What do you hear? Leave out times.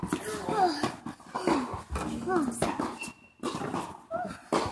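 Voices talking almost without pause, over the sharp hits of tennis balls struck by racquets and bouncing on the court during a rally.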